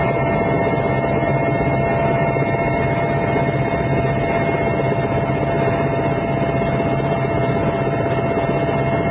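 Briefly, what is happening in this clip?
Mil Mi-8 helicopter in flight: its twin turboshaft engines and main rotor make a loud, steady drone with a constant high whine over it.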